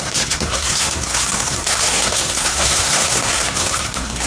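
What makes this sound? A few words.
paper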